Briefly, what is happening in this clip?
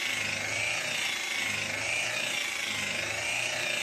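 Cordless rotary polisher with a wool buffing pad running against a fiberglass hull, buffing out oxidized gelcoat: a steady high whine that wavers slightly in pitch as the pad is pressed and moved.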